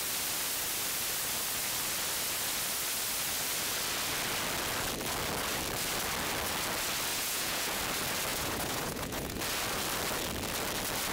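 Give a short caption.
Loud, steady rush of wind buffeting an on-board camera's microphone during a fast mountain-bike ride along a trail, with a few brief knocks.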